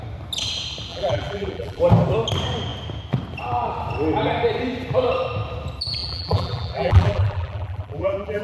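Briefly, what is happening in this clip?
A basketball dribbled and bouncing on a hard court during half-court play, giving irregular sharp thuds, with players' voices calling out indistinctly in the background.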